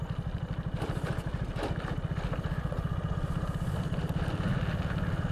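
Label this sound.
vehicle engine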